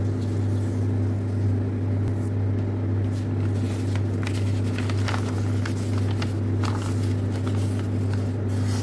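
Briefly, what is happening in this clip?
A steady low mechanical hum, with now and then short soft rustles of paper being folded and creased by hand.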